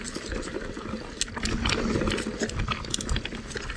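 Mountain bike rolling down a rocky dirt trail: tyres crunching over stones and the bike rattling, with many sharp clicks and knocks over a constant low rumble.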